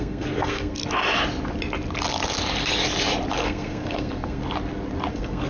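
Close-up eating sounds: crunchy bites into breaded fried chicken and chewing, mixed with the slurping of noodles, as a run of short crackly crunches and a few louder bursts.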